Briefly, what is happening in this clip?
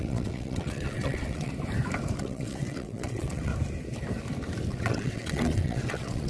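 Open-sea noise aboard a small fishing boat with no motor running: wind rumbling on the microphone and water moving around the hull, with scattered short knocks and splashes.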